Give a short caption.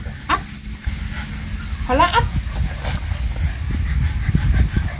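Bulldog puppy whining.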